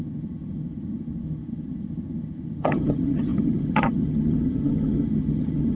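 Steady low background noise, then a sharp knock about two and a half seconds in and a lighter click about a second later: handling noise from a phone being set up and adjusted by hand.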